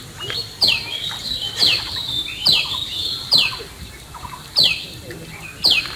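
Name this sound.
bird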